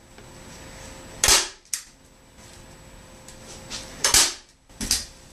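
Manual staple gun driving staples through fabric into a chair seat board: two loud sharp snaps about three seconds apart, with a few fainter clicks between them.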